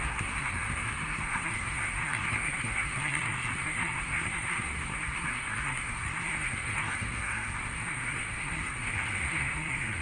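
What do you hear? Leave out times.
SM30 diesel shunting locomotive running at low speed as it pulls tank wagons, its engine note steady and easing slightly.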